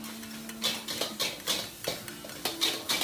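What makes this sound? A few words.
wok spatula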